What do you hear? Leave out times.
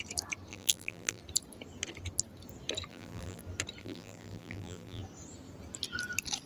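A person bites into a soft, ripe Kadota fig and chews it. The chewing is faint and wet, with many small mouth clicks.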